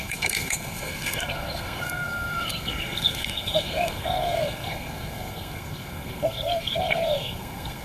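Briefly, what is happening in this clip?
Doves cooing in soft, repeated rising-and-falling calls, with the thin whistles of other birds among them.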